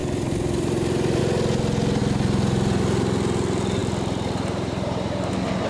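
Small gasoline engine of a ride-on miniature diesel-style locomotive running steadily as the train passes close by, loudest about one to two seconds in and easing slightly after.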